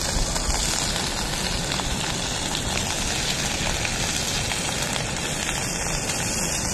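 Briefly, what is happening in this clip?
Ćevapi sizzling in a hot stainless steel frying pan as they are laid in one by one: a steady frying hiss with small ticks and pops.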